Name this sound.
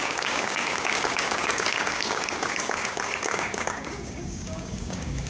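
audience applause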